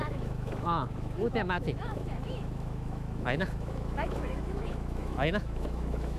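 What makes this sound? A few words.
scooter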